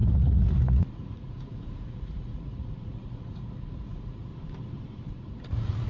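Low road and engine rumble inside a Toyota pickup's cab while driving. It cuts off abruptly about half a second in, leaving a quieter, steady outdoor background. Near the end a low wind rumble on the microphone comes in, with a short thump.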